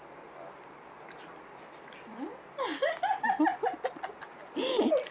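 Two women laughing, breaking out about two seconds in over a faint steady hiss.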